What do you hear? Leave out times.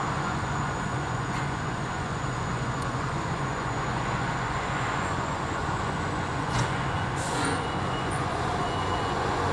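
Fire trucks rolling out of the station, their diesel engines running.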